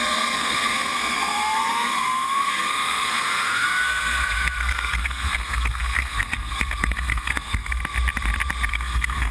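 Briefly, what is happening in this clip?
R/C jet's model turbine engine whining.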